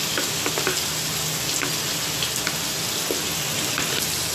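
Onion-tomato masala frying in oil in a kadai: a steady sizzle with a few scattered sharp crackles and pops.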